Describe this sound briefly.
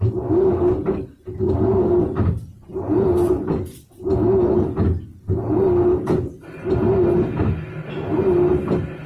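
Samsung front-loading washing machine in its wash cycle: the drum turning the wet laundry.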